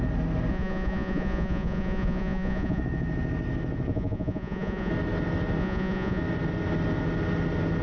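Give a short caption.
Helicopter in flight heard on board: the steady, loud drone of engine and rotor with a constant high whine over it.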